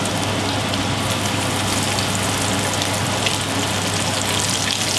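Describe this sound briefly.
Snakehead fillets shallow-frying in hot oil in a non-stick pan: a steady sizzle with crackles.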